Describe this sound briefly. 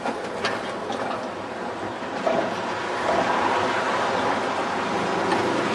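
BKV type UV trams running on street track: the rumble of a passing set, with a few sharp clicks and knocks from the wheels and rails.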